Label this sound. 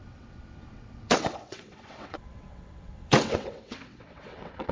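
rifle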